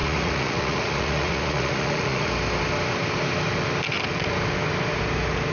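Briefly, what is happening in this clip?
Steady low hum of a fishing boat's engine running, with a faint steady tone over it.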